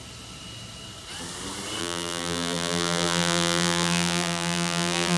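Electric motors and propellers of a SynDrones X8 multirotor drone spinning up for lift-off. The buzzing whir rises in pitch and loudness about one and a half seconds in, then settles into a steady hovering hum.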